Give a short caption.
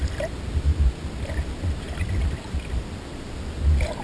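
Muffled water sound heard through a GoPro's waterproof housing held under a river's surface: a faint, uneven low rumbling and sloshing, with two sharp clicks.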